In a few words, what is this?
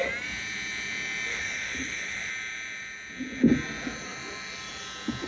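nail drill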